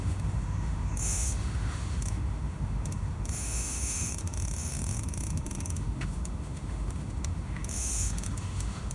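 A fishing reel's ratchet clicking in four short bursts as a big hooked carp is played.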